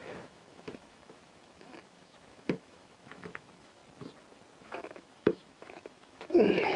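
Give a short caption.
Ratchet tightening the damper-rod bolt in the bottom of a motorcycle front fork leg.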